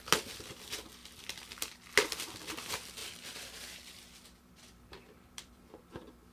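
Plastic shrink wrap crinkling and tearing as it is peeled off a small cardboard box, with many sharp crackles. The crinkling dies away about four and a half seconds in, leaving a few light taps from handling the box.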